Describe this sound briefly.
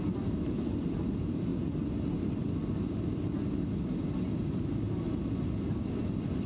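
Steady cabin noise of a Boeing 737-400 on approach with its flaps extended: a constant low roar of its CFM56 jet engines and rushing airflow, with no change in pitch or level.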